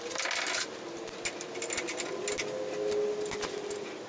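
Light metallic clinks and taps of steel parts as a quick-attach A-frame is handled and fitted onto a compact tractor's front three-point hitch: a quick cluster in the first second, then scattered single clicks.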